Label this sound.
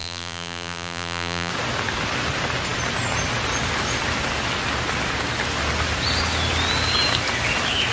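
rain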